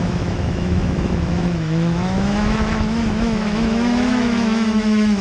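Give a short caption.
Mine Kafon mapping drone's electric motors and propellers humming in flight, the pitch wavering up and down as the throttle changes.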